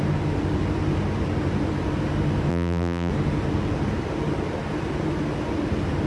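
Steady low drone of diesel boat engines under a constant hiss of spray and wind.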